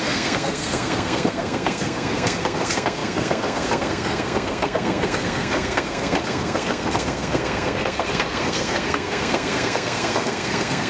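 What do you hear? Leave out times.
EMD MRS-1 diesel locomotive approaching, growing louder.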